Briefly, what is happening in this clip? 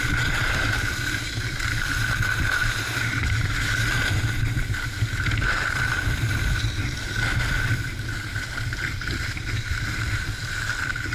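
Elan alpine skis sliding and scraping over packed, hard snow during a run downhill, with steady wind rush on the microphone and a steady high hum underneath.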